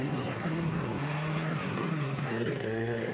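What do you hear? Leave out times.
Several dirt bike engines revving hard, their pitch rising and falling as they pull through deep mud.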